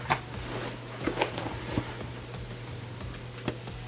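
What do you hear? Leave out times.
Handling noise from a sheepskin boot being turned in the hands close to the microphone: scattered soft taps and rustles, about half a dozen, over a steady low hum.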